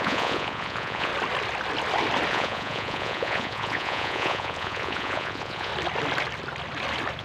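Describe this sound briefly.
Shallow, fast-flowing stream running over lahar sand and stones: a steady rush of water.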